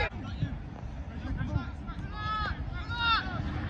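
Distant shouts from footballers on the pitch, a short call near the start and a longer couple of calls later, over low wind rumble on the microphone.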